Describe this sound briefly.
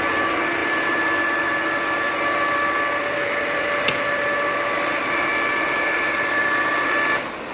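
Small metal lathe running, its motor and gears giving a steady whine with several held tones.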